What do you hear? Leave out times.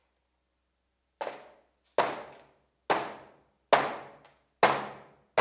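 Hammer blows on a worktable.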